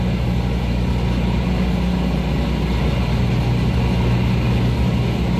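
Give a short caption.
Stainless steel paddle blender running empty, its electric drive motor turning the paddle shaft with a steady mechanical hum.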